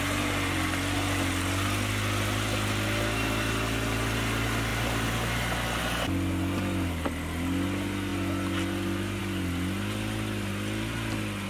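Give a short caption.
Polaris Ranger 6x6 side-by-side's engine running under a heavy load as it works through mud and a rocky stream crossing.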